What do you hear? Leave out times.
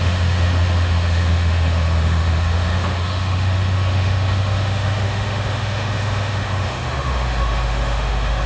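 Heavy diesel engine of a dump truck or earthmoving machine running with a low steady drone.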